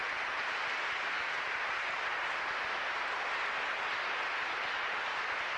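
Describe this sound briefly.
Large concert audience applauding: dense, steady clapping that breaks out all at once and keeps up.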